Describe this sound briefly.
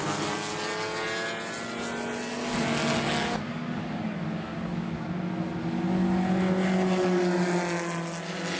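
Engines of several small dirt-track race cars running hard as they lap past, with overlapping notes that rise and fall slowly.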